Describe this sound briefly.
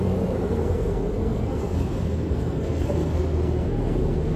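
EMR Intercity diesel multiple-unit train moving slowly along the platform, its underfloor diesel engines giving a steady low drone.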